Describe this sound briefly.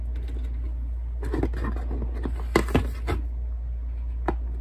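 Small plastic dolls being handled and moved on a tray.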